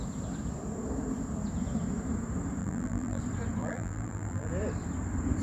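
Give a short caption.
Steady, high-pitched insect chirring, like crickets, under a low outdoor rumble.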